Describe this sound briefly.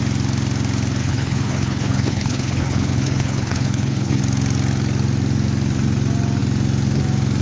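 Engine of a small motorised passenger boat running steadily at speed, with a steady hiss over it.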